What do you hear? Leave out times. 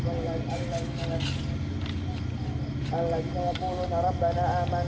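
A steady low mechanical drone, such as ship engines or generators running in a harbour, with faint distant voices drifting over it and a few light clicks.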